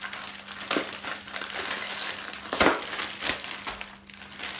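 Clear plastic packaging bag crinkling as it is handled, with a sharper, louder crackle about three seconds in.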